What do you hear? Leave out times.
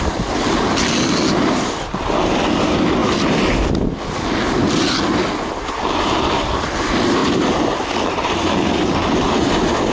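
The edge of a Coiler Nirvana alpine snowboard carving groomed snow in linked turns.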